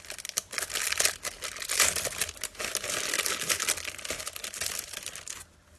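Paper wrapping crinkling and rustling as a small packet is opened by hand, with small clicks and crackles throughout; it stops suddenly shortly before the end.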